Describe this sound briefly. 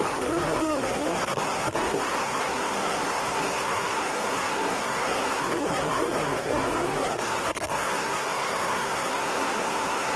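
Suzuki motocross bike's engine revving up and down as it is ridden hard, heard close up from a camera mounted on the bike, loud and constant with its pitch rising and falling as the throttle is worked.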